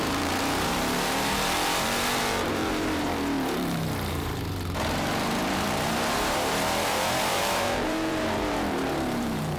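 Harley-Davidson Road Glide's Milwaukee-Eight V-twin engine revving up through a dyno pull and winding back down, twice. These are power runs on the dynamometer to measure output. Near the end the engine drops to an uneven, lumpy running.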